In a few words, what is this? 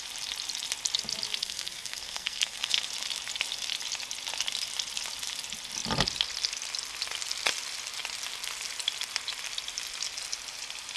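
frying steak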